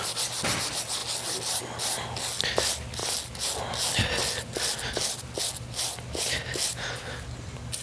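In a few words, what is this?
hoof scrubbing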